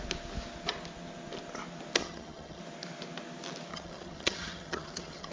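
Scattered light clicks and taps of plastic snowmobile trim and wiring being handled and fitted, one sharper than the rest about one and a half seconds in, over a faint steady hum.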